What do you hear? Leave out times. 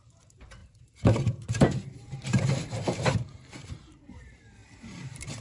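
A split firewood log loaded into a wood-burning stove, scraping and knocking against the metal door frame and the coals in the firebox.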